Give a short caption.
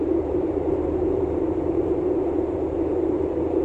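Steady roar of an Airbus A320's jet engines heard inside the passenger cabin during the descent.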